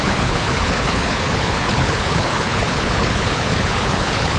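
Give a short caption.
A steady, even rushing noise with no separate events.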